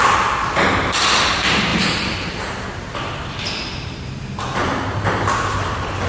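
A celluloid table tennis ball making sharp, irregularly spaced clicks as it strikes rubber paddles and the table, each one echoing in a large hall.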